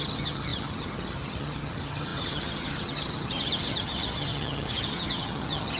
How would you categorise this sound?
Soundscapes > Urban